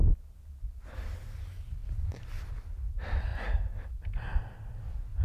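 A man breathing hard, one loud breath about every second, over a steady low rumble of wind on the microphone. A loud burst of wind noise cuts off abruptly in the first half-second, and the last breath near the end is voiced.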